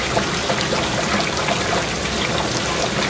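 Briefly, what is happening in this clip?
Heavy rainfall: a steady, dense hiss of falling water.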